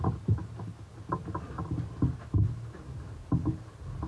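Irregular light knocks and taps with a few louder thuds, from dough and a plastic sheet being handled and pressed on a kitchen counter.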